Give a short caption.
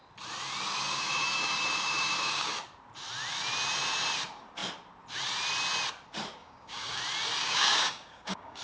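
Ryobi cordless drill-driver running in repeated bursts as it drills pilot holes and drives screws into fibreboard, each burst opening with a rising whine as the motor spins up, the last few short.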